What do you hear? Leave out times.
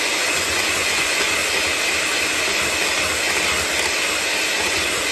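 Electric mixer running steadily, its beaters whipping banana bread batter.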